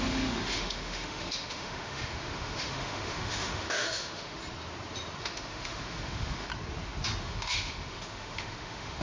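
Steel gearbox parts clicking and clinking against each other and the aluminium crankcase as they are fitted by hand, a scattered series of sharp metallic ticks over a steady background hiss.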